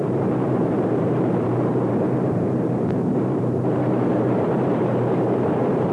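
B-17 bomber's radial piston engines droning steadily: a loud, even drone that holds one pitch throughout.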